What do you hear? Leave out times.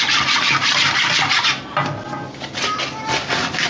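A whisk stirring milk and cornstarch in a saucepan to start a béchamel: a quick, even rhythm of scratchy strokes against the pan.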